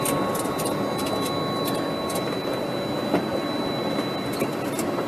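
A steady mechanical hum with thin, high whining tones, over which light clicks and taps come from the composite side panel being handled and fitted over the spare wheel; one small tap stands out about three seconds in.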